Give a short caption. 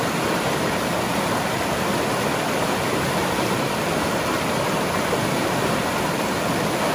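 Fast-flowing river rushing over shallow rapids: a steady, unbroken whitewater rush.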